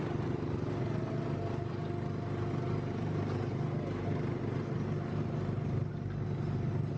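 Small gasoline engine of a Tomorrowland Speedway car running steadily, heard on board while driving.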